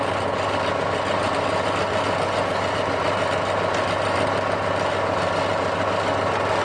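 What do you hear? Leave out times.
John Deere 6125 tractor's diesel engine idling steadily, close by, with an even drone throughout.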